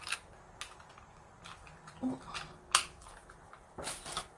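Paper and small craft tools being handled on a cutting mat: scattered light clicks and taps, with a short rustle of cardstock near the end.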